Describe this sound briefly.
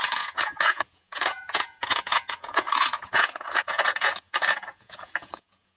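Hard plastic clicking, clacking and rattling from toy vending machines being worked by hand: plastic coins, buttons and small plastic drink cans and bottles knocking and dropping.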